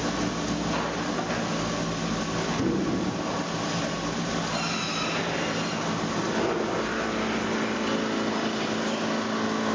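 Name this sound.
log conveyor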